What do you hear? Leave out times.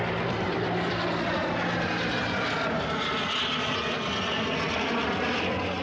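A pair of Alpha Jets flying past, their Larzac turbofan engines giving a loud, steady jet rush.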